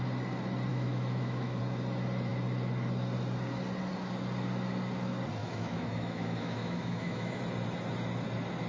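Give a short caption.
Diesel engine of a hydraulic construction machine running steadily, heard from inside its cab.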